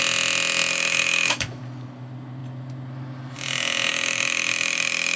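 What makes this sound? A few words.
engraving graver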